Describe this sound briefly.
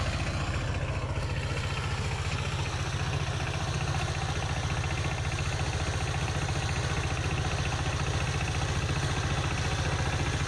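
Two-wheel power tiller's single-cylinder diesel engine running steadily under load while its rotary tiller churns the soil.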